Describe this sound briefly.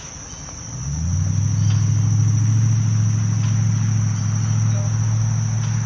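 Crickets chirping in a steady high buzz.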